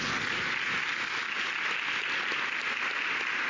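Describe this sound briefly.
Congregation applauding, a dense steady clapping from many hands.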